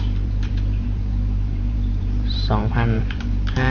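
Computer keyboard keys clicking a few times as a number is typed into a value field, over a steady low hum.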